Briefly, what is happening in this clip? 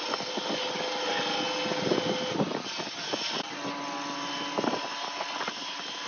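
Wood lathe running while a hand-held turning tool cuts into a spinning blank of bamboo chopsticks set in epoxy resin. A steady motor hum sits under the hiss of the cut.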